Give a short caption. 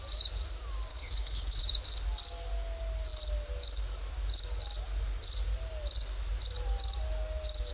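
Crickets chirping.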